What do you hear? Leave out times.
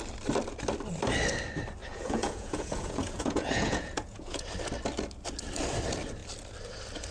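Plastic wrapping crinkling and foam packing rustling as items are handled and pulled out of a packed case, with irregular sharp clicks and knocks.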